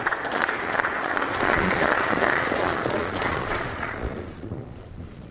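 Senators in a parliamentary chamber applauding, the clapping dying away at about four to five seconds in.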